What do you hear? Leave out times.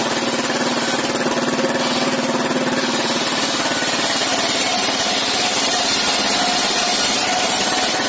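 A stationary engine runs steadily, driving a circular saw bench.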